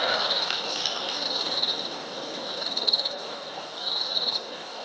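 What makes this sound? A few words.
calling animal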